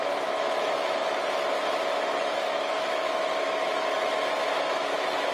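A 1960s press brake running, its roughly 900 lb flywheel spinning on bad bearings: a loud, steady mechanical run with a fine, fast rattle and one constant tone.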